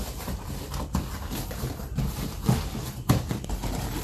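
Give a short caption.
Hands tucking a fabric upholstery cover into a massage chair's frame: irregular soft thumps and rustling of cloth.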